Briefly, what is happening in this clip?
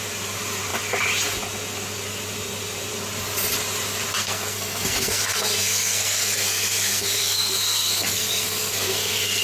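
Numatic James tub vacuum cleaner running steadily.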